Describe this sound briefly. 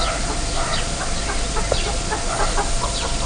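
Birds calling: scattered short high chirps and lower calls.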